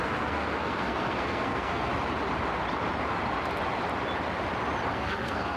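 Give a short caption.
Steady rushing seafront ambience: distant traffic on a coast road mixed with surf.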